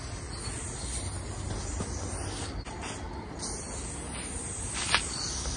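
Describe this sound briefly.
Aerosol spray paint can hissing steadily as lines are sprayed onto a wall.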